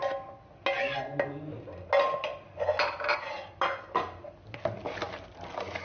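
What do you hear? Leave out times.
Wire whisk beating thick banana-and-chocolate brownie batter in a plastic mixing bowl.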